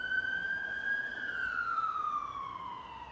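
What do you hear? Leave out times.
Emergency vehicle siren wailing on a nearby road.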